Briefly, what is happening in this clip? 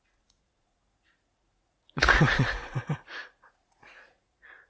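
A person's voice.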